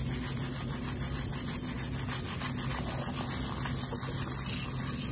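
Rhythmic scraping: something is rubbed back and forth in quick, even strokes, several a second, and it stops abruptly near the end.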